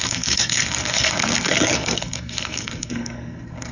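Foil wrapper of a Panini Contenders football card retail pack crinkling as it is torn open by hand, most intense in the first two seconds, then quieter handling.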